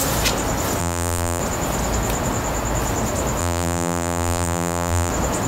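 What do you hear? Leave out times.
A cricket chirping in a steady, fast, high-pitched pulse.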